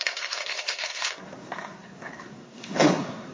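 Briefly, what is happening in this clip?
A refrigerator's door ice dispenser running, with ice clattering down into a container.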